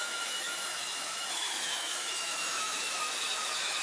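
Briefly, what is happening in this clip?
Makita DHS680 18 V cordless circular saw with a 165 mm blade cutting through a thick OSB board, a loud steady hiss of blade through wood chips over a motor whine that slowly sinks in pitch under load.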